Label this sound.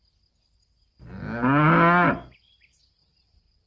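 cow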